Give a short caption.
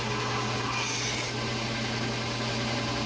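Bench belt sander running with a steady motor hum while a wooden knife handle is ground against the abrasive belt.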